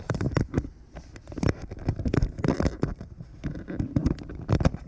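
Close handling noise: an irregular run of knocks, clicks and rustles as tools and parts are picked up and moved around in an engine bay.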